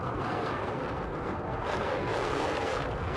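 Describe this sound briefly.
Loud, steady noise of a jet aircraft flying overhead.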